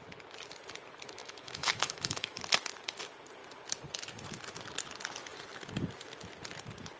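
Clear plastic jewellery packet crinkling and crackling as it is handled and opened, in irregular sharp crackles, with a dull bump about two-thirds of the way through.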